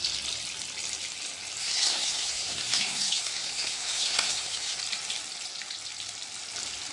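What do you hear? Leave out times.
Hot oil in a kadai sizzling and crackling as balls of grated parboiled potato are dropped in for deep-frying.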